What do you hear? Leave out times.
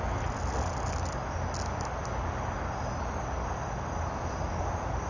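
Steady chorus of crickets and other night insects over a low rumble.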